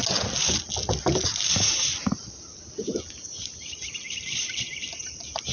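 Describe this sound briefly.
Sit-on-top fishing kayak on a river: water sloshing and splashing at the hull, with scattered knocks and clatter from the plastic hull and gear, in uneven bursts.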